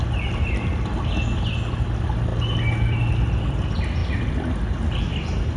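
Creek water running steadily over rocks, with a small bird calling short chirps again and again over it.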